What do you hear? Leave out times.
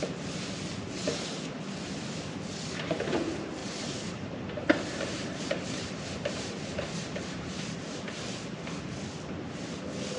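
Paint roller worked back and forth over a Gulfstar 41's fibreglass hull, a faint, repeated rubbing swish of the strokes.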